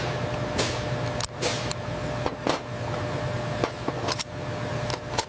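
Steady factory machinery hum with a faint constant tone, broken by a series of about eight sharp clicks and clacks of small metal parts, and a couple of falling whooshes.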